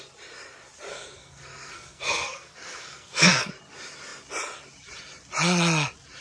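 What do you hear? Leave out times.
A cyclist panting hard from the effort of an uphill climb.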